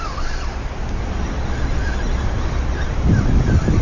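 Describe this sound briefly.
Wind buffeting the microphone in a steady low rumble.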